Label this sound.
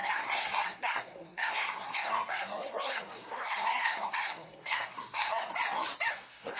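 dog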